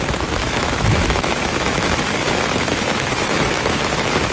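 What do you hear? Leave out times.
Heavy rain falling on leafy trees and shrubs, a steady, even hiss of drops striking the leaves that neither builds nor breaks.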